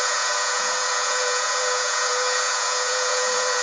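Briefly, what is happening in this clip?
Vacuum cleaner running steadily: a continuous rush of air with a high, even motor whine, unchanging throughout.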